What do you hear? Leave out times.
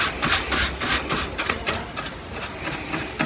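Large paintbrush dabbing and stroking paint onto a papier-mâché rock surface made of glue and toilet paper.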